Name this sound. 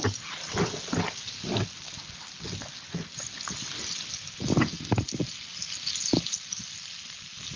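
frying steak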